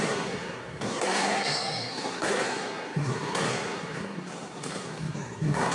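Squash rally: a series of sharp ball strikes off rackets and the court walls, each ringing out in the echoing court, the loudest about a second in and near the end. Short high squeaks of shoes on the wooden floor come in between.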